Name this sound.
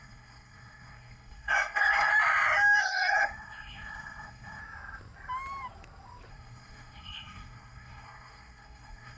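rooster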